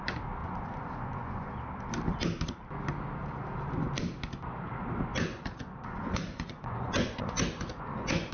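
Spring-loaded automatic center punch snapping about ten times at uneven intervals as it marks the drilled-hole centres on a metal wing-strut attachment bracket.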